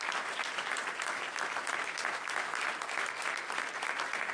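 Audience applauding steadily, with many sharp individual hand claps, as honorees are welcomed on stage.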